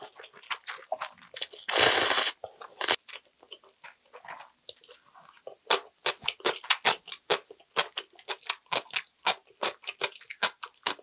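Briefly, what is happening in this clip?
Close-miked eating of instant ramyun noodles.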